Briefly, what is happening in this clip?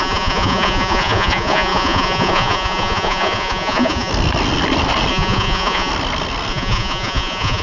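Mountain bike riding fast down a dirt and rock singletrack: the tyres rumble steadily over the trail, and the bike clacks and rattles often as it hits bumps and rocks.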